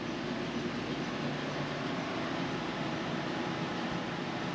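Steady rushing hum of fans and ventilation machinery in a building mechanical room, with a faint low hum underneath.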